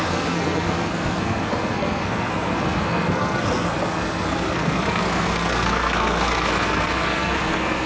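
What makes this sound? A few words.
engine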